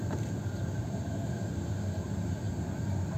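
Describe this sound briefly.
Steady low rumble with a faint hiss over it, with no distinct event.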